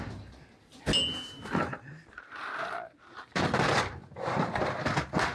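Plastic Milwaukee Packout tool cases being handled on a shelf: a string of hollow knocks and clunks, with one short metallic clink about a second in and a rattling cluster around three and a half seconds in.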